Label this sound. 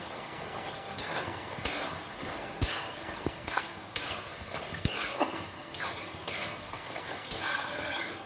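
spatula stirring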